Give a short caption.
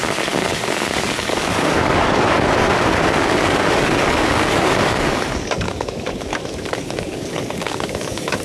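Heavy rain pouring down in a dense, steady hiss.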